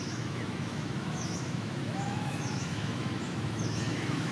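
A small bird's short high chirp, repeated about every second and a quarter, over a steady low outdoor rumble.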